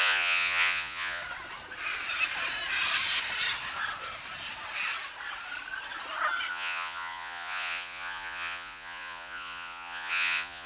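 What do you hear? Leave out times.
A large mixed flock of parrots and macaws calling all at once: a continuous, overlapping chorus of harsh calls with no pause.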